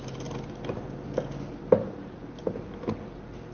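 Brass result carriage of a 19th-century Thomas de Colmar arithmometer being handled, with small metal clicks as it shifts and settles into place. A faint rapid ticking comes first, then about five separate clicks, the loudest a little over one and a half seconds in.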